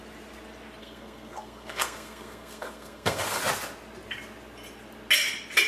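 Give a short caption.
Water poured from a plastic gallon jug into a stainless steel gooseneck kettle, with the jug being handled.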